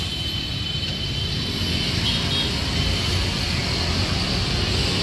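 Steady rumble of road traffic, growing slightly louder toward the end.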